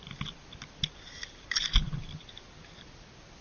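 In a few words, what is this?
underwater clicks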